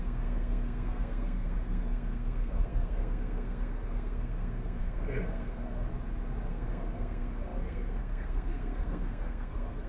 Taipei, Taiwan - Tamsui Line (Taipei Metro)
from Shuanglian station to Chiang Kai-shek Memorial Hall station, Binaural recordings, Zoom H4n+ Soundman OKM II